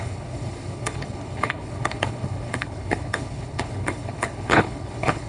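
Sheets of a 12x12 pad of double-sided printed cardstock being flipped one after another, each turned sheet giving a faint soft click at an uneven pace of a few per second, with a louder flap just past four and a half seconds in.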